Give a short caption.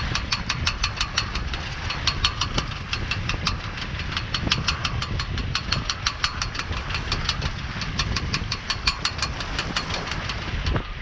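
Wind buffeting the microphone of a camera on a small sailboat under sail.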